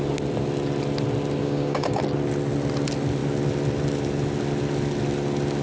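A steady mechanical hum, like a motor running, with a few light clicks over it, the loudest a quick cluster about one and a half seconds in.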